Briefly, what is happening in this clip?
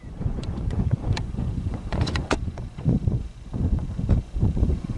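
Wind buffeting the camera microphone in irregular gusts.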